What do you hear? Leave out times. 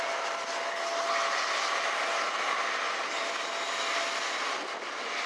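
Container wagons of a freight train rolling past close by: a steady rumble and clatter of wheels on the rails.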